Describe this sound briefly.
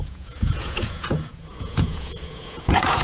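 Foil trading-card packs crinkling and rustling as they are lifted out of a cardboard hobby box and stacked, with scattered light taps.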